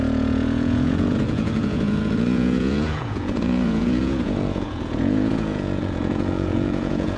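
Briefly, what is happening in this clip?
Two-stroke 300 cc enduro dirt bike engine running under load, its pitch rising and falling again and again as the throttle is worked.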